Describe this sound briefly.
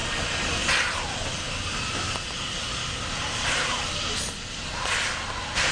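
Steam locomotive hauling passenger coaches slowly past, hissing steam and clanking.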